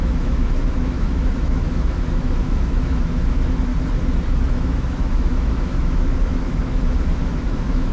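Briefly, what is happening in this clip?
Engine of a DRC1000-series diesel railcar idling while the train stands still: a steady low rumble with a faint even hum.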